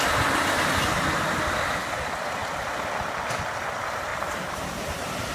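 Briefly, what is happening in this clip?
Mercedes-Benz concrete mixer truck's diesel engine running.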